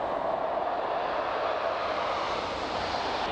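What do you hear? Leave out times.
Boeing 777-300 jet engines during a snowy landing rollout: a steady, loud rush and rumble, with a blurred hum that slowly drifts in pitch.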